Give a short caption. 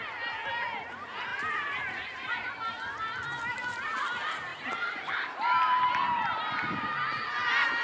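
Several women's voices calling and shouting to each other across an open playing field during play, overlapping and too far off for words to be made out.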